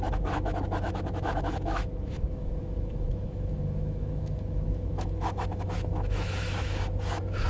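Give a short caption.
Graphite pencil scratching and rubbing across sketchbook paper in irregular spells of strokes, with small taps between them, over a steady low hum.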